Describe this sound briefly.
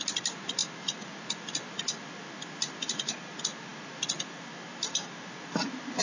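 Light, irregular clicks of a stylus tapping on a pen tablet as words are handwritten, coming in small clusters over a faint steady hiss.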